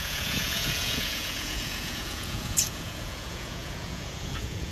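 Car-park traffic noise: a steady low vehicle rumble, with one short high chirp a little under three seconds in.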